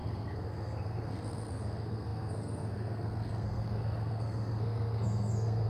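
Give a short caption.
Woodland ambience.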